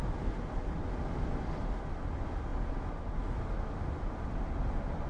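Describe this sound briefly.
Steady road and tyre noise inside the cab of a 2022 Nissan Frontier Pro-4X at highway speed, a low rumble from its all-terrain tyres on the pavement.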